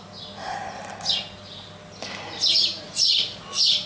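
Small birds chirping: a handful of short, high chirps, most of them in the second half.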